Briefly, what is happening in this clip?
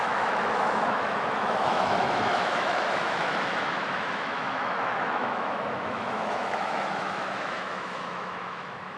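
BNSF diesel-electric freight locomotives working under power on the eastbound climb of Cajon Pass, hauling a double-stack train.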